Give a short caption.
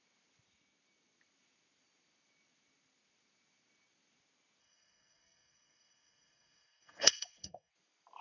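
An iron clubface striking a golf ball off the tee.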